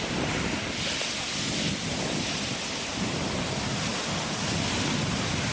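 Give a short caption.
Continuous rushing noise like ocean surf, swelling and easing in slow surges.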